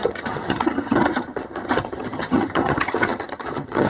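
Cardboard packaging being handled as a box is opened and its contents lifted out: irregular rustling and scraping of cardboard with light knocks.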